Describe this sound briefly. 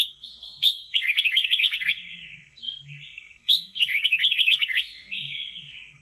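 Red-whiskered bulbul singing.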